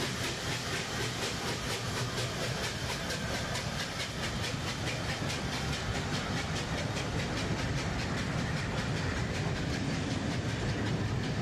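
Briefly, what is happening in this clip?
LNWR Webb Coal Tank no. 1054, a small steam tank locomotive, pulling out with its vintage coaches.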